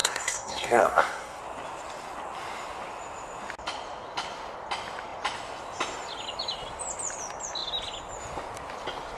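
Small birds calling in the trees: a few short, high chirps in the second half.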